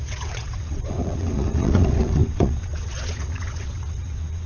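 A kayak hull rubbing and knocking as it is handled at the water's edge. The rubbing is loudest around two seconds in and ends with a sharp knock, over a steady low hum.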